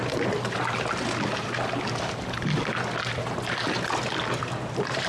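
Small waves lapping and splashing irregularly against a boat's hull and wooden dock pilings, over a low steady hum.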